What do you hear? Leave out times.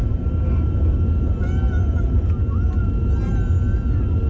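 Jet airliner cabin noise: a steady deep engine rumble with a high, steady whine over it. A high, wavering voice sounds several times on top.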